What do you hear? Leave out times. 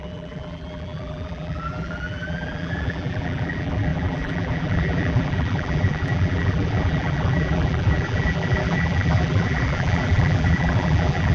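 Airbus A330's twin jet engines spooling up to high thrust for the takeoff roll.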